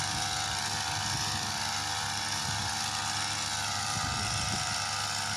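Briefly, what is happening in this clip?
Small petrol engine of a horse-mounted pesticide sprayer running steadily, its pitch wavering slightly as it pumps spray through the lance.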